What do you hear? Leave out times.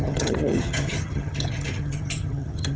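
Baby red-footed tortoise biting and tearing at a hibiscus leaf: faint crisp snips and crackles.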